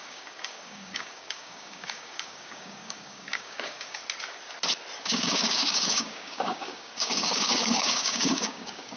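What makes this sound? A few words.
brush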